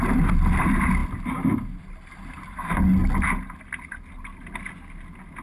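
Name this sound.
water splashing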